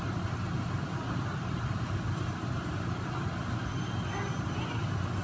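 Steady low rumble of room noise, even throughout, with faint indistinct voices barely above it.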